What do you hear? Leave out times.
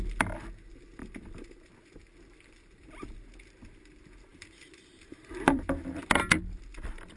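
Underwater sound through a diving camera's housing: a steady low hum, broken several times by sudden loud knocks and washes of noise.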